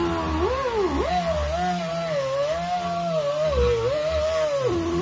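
Air die grinder whining as it polishes the exhaust port of an aluminium Mazda rotary rotor housing with an abrasive bit. Its pitch rises and falls as it is pressed into the metal, sagging sharply about a second in and twice near the end.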